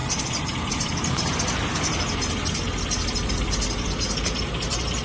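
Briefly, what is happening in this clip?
Outdoor ambience: a steady low rumble under a rapid, evenly pulsing high chirping of insects.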